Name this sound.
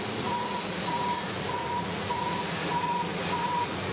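backup alarm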